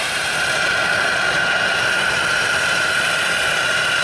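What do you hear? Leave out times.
Jet aircraft engines running with a steady whine over a rushing noise.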